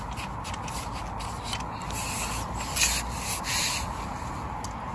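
Scraping and rubbing noises, thickest about two to four seconds in, over a steady low rumble.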